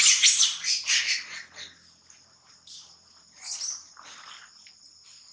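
Baby macaque crying out in a run of shrill screams and squeals in the first two seconds, with a couple of shorter, fainter cries later, as it is attacked by an older monkey. A steady high drone of insects runs underneath.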